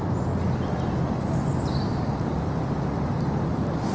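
Wind blowing on the microphone in heavy rain: a steady low rumble with an even hiss of rain above it.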